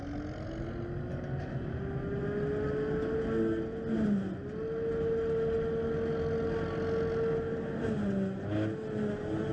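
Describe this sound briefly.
Claas Jaguar 840 self-propelled forage harvester running under load while lifting silage, its engine and chopper giving a loud, steady high hum.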